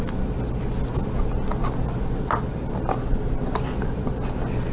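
Small cardstock leaf punch-outs being handled: backing peeled off their adhesive and the leaves pressed onto a paper treat box, making light scattered clicks and paper rustles, two a little clearer about halfway through.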